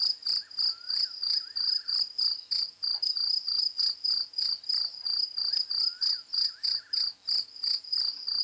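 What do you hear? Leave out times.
Crickets chirping in a steady, high-pitched, evenly pulsed chorus.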